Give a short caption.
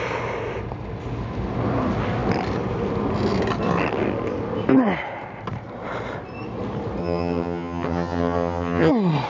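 Plate-loaded hack squat machine's sled rolling up and down its rails through a set of reps.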